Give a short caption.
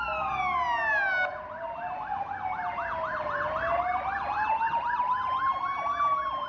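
Hungarian police vehicle sirens sounding as a column of police cars drives past.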